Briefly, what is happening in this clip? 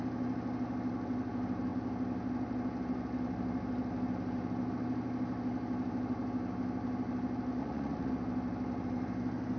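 Samsung WW80CGC04DAELE front-loading washing machine in its 1000 rpm spin with an unbalanced load: the drum and motor running at a steady speed and a constant pitch.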